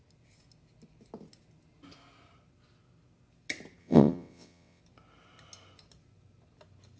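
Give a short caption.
Small clicks and rustling as thin wire is handled and wrapped around a rusted cast-iron toy cap gun frame on a felt mat.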